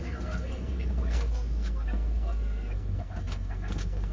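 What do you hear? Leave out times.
Open-air safari ride truck driving along, its engine and drivetrain giving a steady low rumble, with scattered light knocks and rattles from the body as it rolls over the rough track.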